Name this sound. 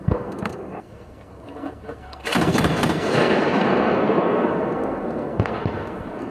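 grenade launcher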